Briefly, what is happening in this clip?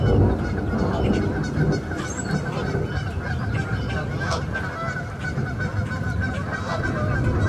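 Rain falling steadily on a lake: a dense patter of small drops plinking on the water surface over a continuous low rumble.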